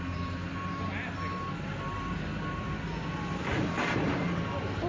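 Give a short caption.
Forklift reversing alarm beeping evenly at one pitch over the steady low running of its engine.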